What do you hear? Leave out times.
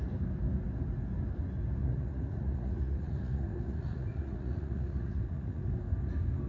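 Express passenger train running along the track: a steady low rumble of wheels on rails, with no speech over it.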